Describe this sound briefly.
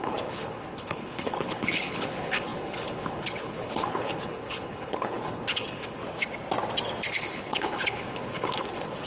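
Tennis rally on a hard court.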